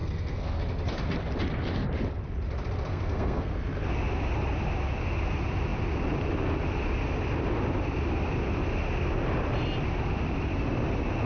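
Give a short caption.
Steady rumble of a vehicle driving, with wind rushing over the microphone in the open back of the vehicle.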